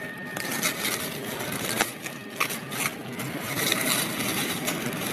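Dry fallen leaves and twigs rustling and crackling, close up, as a hand pushes through leaf litter and vine leaves, with many small snaps and crackles.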